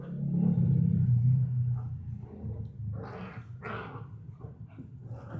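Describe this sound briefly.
Dogs growling at each other in play.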